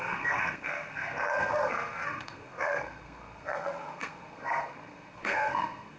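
A dog barking repeatedly in short calls, with two sharp clicks from a screwdriver tightening the screw of a plastic plug cover.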